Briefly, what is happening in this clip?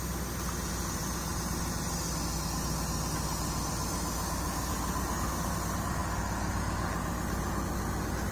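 Heavy-haul semi truck's diesel engine idling steadily.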